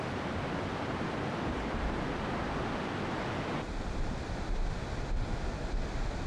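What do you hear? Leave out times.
Rushing rapids of the Piteå River: a steady roar of white water.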